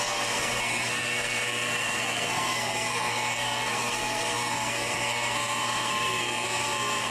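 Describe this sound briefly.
Electric hair clippers running with a steady buzz as they shave a man's head down to the scalp.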